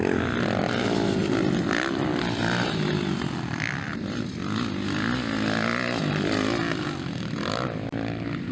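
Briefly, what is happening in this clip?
Motocross bike engines revving hard on the track, their pitch climbing and dropping over and over with throttle and gear changes.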